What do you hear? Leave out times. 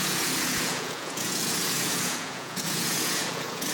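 Motorcycle engine running hard under throttle as the bike circles the vertical wooden wall of death.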